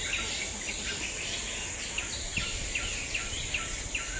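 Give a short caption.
Outdoor rural ambience: a steady high-pitched insect drone with many short bird chirps and calls throughout.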